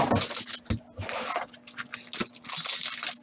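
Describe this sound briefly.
A foil hockey card pack (Upper Deck Full Force) being torn open and its wrapper crinkled, in several irregular bursts of tearing and rustling.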